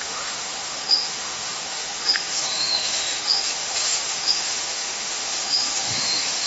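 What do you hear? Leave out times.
Male long-tailed rosefinch giving its call.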